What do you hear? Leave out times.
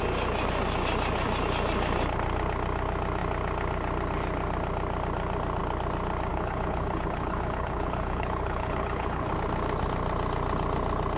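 Ford 302 (5.0 L) fuel-injected V8 of a 1990 F-150 idling steadily just after a cold start in deep cold.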